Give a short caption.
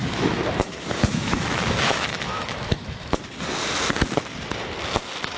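Miracle Fireworks 'Blue Angels' consumer fireworks cake firing: sharp shots and bursts at irregular intervals over a continuous crackling hiss.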